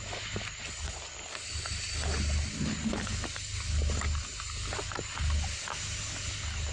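Scattered sharp crackles and rustles over a steady high hiss, with repeated patches of low rumble.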